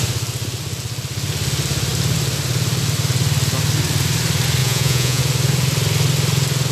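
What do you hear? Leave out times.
Heavy rain pouring down with cars and motorcycles driving past on the wet road.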